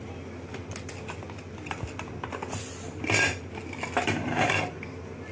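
Metal pressure cooker lid being worked loose and opened by its handles: light clicks and rattles, a loud metallic clank with a short ring about three seconds in, then a few more clinks and scrapes of lid on pot.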